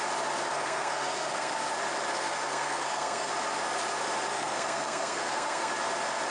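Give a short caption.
Vial washing and drying machine running: a steady whir of blowers and motors, with a few faint constant tones over the rushing air.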